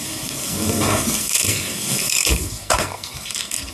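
Plastic ratcheting and clicking of a Beyblade launcher being handled and loaded: a few short rasps, with a sharp click about three seconds in.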